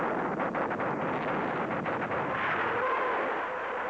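Battle sound of artillery and gunfire: a continuous din of rapid, closely packed shots and blasts over a heavy rumble.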